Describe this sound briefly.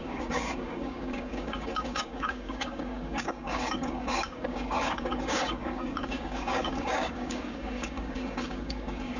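Close-up eating sounds: chewing pork ribs and glass noodles, with many small wet clicks and smacks, and chopsticks clicking against the plate and bowl. A steady low hum sits underneath.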